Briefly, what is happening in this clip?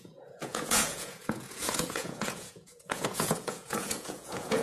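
Packaging being handled.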